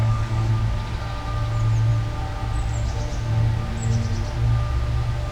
all the mornings of the ... - aug 15 2013 thursday 07:25
Maribor, Slovenia, 15 August, ~07:00